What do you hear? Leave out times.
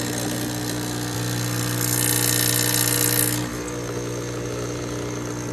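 Manual espresso machine's pump humming steadily as it runs a shot.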